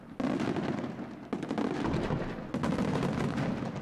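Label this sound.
fireworks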